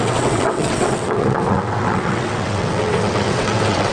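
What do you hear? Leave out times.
Liebherr R 926 crawler excavator's diesel engine running steadily under working load while its bucket digs through a pile of crushed recycling material and dumps it into a steel dump trailer, the rubble rattling and pouring.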